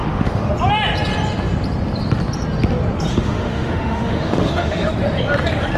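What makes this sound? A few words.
football players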